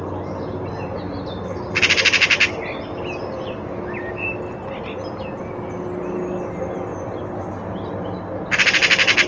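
Eurasian magpie giving its rattling chatter twice, each a rapid burst of harsh notes under a second long, one about one and a half seconds in and one near the end: the alarm chatter magpies aim at a cat. Faint songbird chirps carry on underneath.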